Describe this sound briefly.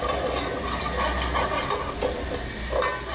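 Steel ladle stirring and scraping a thick spice paste against the sides of a steel pot as it fries and sizzles. The masala is being sautéed to cook out the raw taste of the garlic, in strokes that keep coming.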